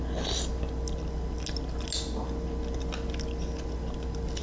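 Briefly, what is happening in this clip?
Close-miked chewing of mussels and creamy fettuccine, with soft wet mouth sounds and scattered sharp clicks, a few of them louder, over a faint steady hum.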